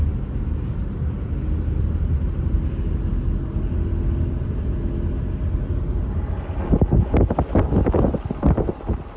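A steady low rumble, then from about three-quarters of the way through, irregular gusts of wind buffeting the microphone.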